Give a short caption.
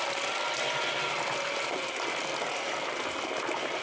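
Old electric stand mixer with twin wire beaters creaming a bowl of butter.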